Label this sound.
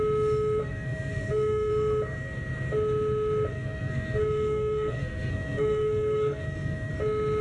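crossing alarm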